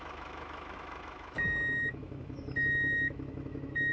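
Toy tractor running with a steady engine sound, then, about one and a half seconds in, three even reversing beeps of about half a second each over a lower hum as it backs up.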